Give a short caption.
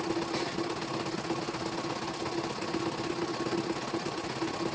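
CNY E900 computerised embroidery machine stitching a design: a steady fast needle-and-motor hum with a constant whine.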